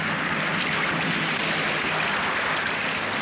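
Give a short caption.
Sea water lapping and splashing around a small dinghy.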